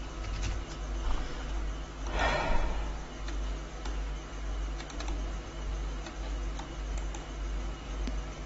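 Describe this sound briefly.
Computer keyboard keys being typed and mouse clicks.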